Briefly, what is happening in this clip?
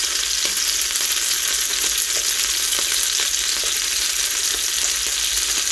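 Freshwater eel sizzling in oil on a hot waffle-maker plate: a steady, dense frying crackle.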